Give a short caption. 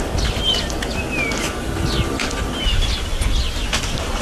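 Small birds chirping over and over, with scattered sharp knocks and taps from work on the bamboo roof frame, over a low steady rumble.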